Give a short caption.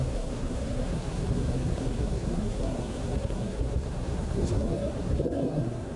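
Loud, steady low rumbling noise with no clear source.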